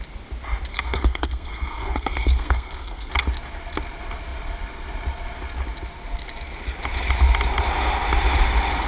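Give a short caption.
Wind buffeting the camera's microphone as a low, uneven rumble.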